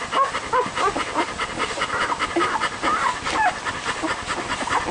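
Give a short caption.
Newborn puppies squeaking and whimpering while they nurse.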